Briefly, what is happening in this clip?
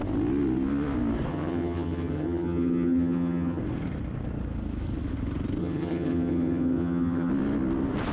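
Motocross dirt bike engine revving up and falling back again and again with the throttle while riding a lap of a dirt track. The motorcycle is heard close up from a camera mounted on it.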